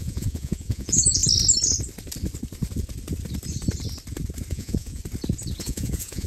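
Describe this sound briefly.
Wind buffeting and handling rumble on the microphone of a camera carried by a runner, with birds chirping now and then.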